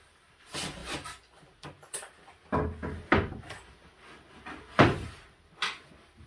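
Large plywood sheet knocking and thudding as it is lowered onto drawer cabinets and shoved into place as a desktop: several separate wooden knocks, the loudest a little after four and a half seconds in.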